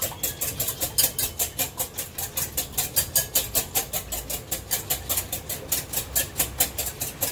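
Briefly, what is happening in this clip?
Wire balloon whisk beating an egg mixture in a glass bowl.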